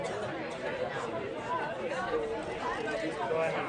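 Several voices talking and calling out at once, overlapping chatter of people on and around the pitch. There is a short sharp knock just after the start.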